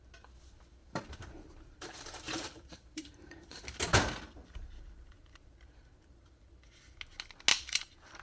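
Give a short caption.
Wire cutters snipping through a battery charger's output cable, with several sharp clicks and some short scraping as the cut end is handled and its outer insulation is stripped back.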